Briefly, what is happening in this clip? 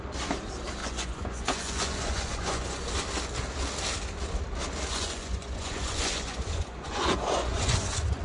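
Cats crunching dry kibble.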